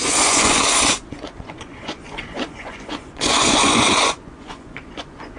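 A person slurping instant ramyeon noodles twice, each slurp about a second long, with faint chewing clicks in between.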